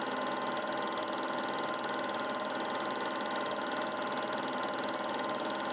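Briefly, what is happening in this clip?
Steady mechanical whirr and hum of a film projector running during a home-movie transfer, unchanging, with several fixed tones.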